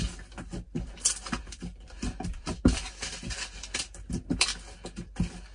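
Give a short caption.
Hands kneading and squishing a wet white-glue-and-borax slime, giving irregular sharp clicks and pops.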